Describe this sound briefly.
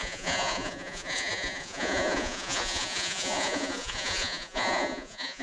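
Downhill mountain bike descending a muddy dirt track, heard from a rider-mounted camera: wind on the microphone, tyres on the dirt and the bike's irregular rattling knocks, with the rider breathing hard.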